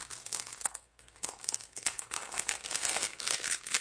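Plastic packaging crinkling and crackling in the hands as it is worked at to open a wrapped sewing notions bag, in irregular bursts with a brief lull about a second in.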